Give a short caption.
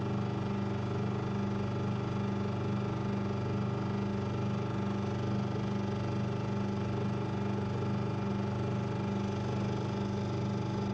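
Compression testing machine running with a steady mechanical hum as it loads an upright wooden block parallel to the grain; no cracking of the wood is heard.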